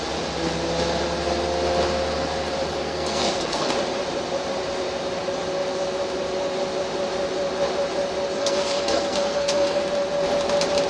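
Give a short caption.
Wright Eclipse single-deck bus heard from inside the passenger saloon, its engine and drivetrain running under way.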